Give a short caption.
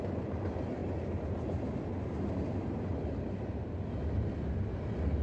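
A CN freight train led by three diesel locomotives passing close by at speed.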